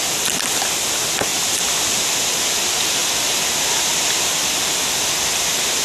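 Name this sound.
diesel train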